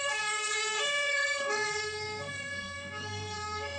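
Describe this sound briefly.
German two-tone emergency horn (Martinshorn) on departing fire-brigade vehicles, alternating evenly between a low and a high note over a steady higher siren tone.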